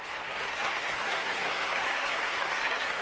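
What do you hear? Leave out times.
Congregation applauding.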